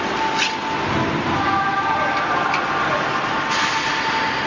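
Steady, loud factory machinery noise with several held whining tones, broken by a few sharp metallic clicks.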